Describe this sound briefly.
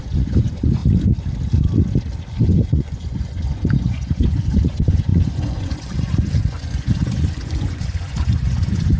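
Calves drinking from a plastic stock tub, sucking the water down with a quick, irregular run of wet slurps and gulps.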